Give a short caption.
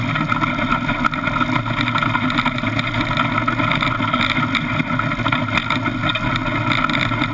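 Iceboat runners rumbling and hissing over the ice as the boat sails, a steady, loud, unbroken noise heard through the wooden hull, with some wind.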